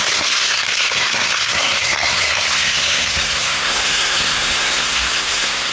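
Food sizzling and crackling in hot oil in a black wok-style pot over a wood fire. The sizzle is dense and continuous, easing a little about halfway through.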